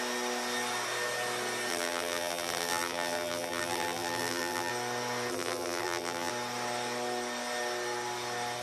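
Leaf blower running steadily at full speed, with a steady hum under a loud rush of air. Its air is forced through a shop-vac tube squeezed onto the nozzle to blow grass seed and debris out of a clogged tractor radiator. At the very end it starts to wind down.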